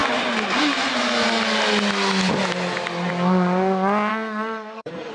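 Rally car engine passing at speed. Its note dips, then climbs and wavers as it accelerates away. It cuts off abruptly about five seconds in and a second engine note takes over.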